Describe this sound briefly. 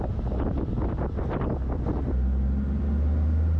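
Wind buffeting the microphone over the low, steady rumble of a moving bus, heard from on its roof.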